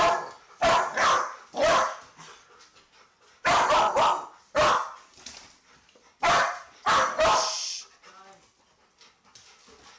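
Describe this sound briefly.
A young pit bull puppy barks at a bigger dog to get him to play. The sharp single barks come in bunches of two to five.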